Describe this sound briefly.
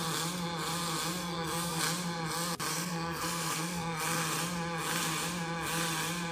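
A Kawasaki robot arc welding steel.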